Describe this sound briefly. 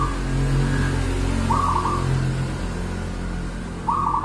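Local zebra dove (perkutut) cooing.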